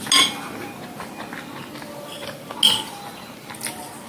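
A metal spoon clinks twice against a ceramic plate while scooping up food. The two sharp clinks come about two and a half seconds apart, each ringing briefly.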